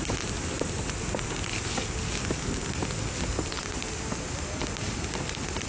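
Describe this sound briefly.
Burning dry grass and straw crackling with scattered sharp pops.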